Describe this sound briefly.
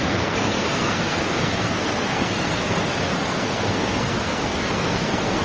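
Stewart Falls pouring down a rock cliff close by: a steady, unbroken rush of falling water.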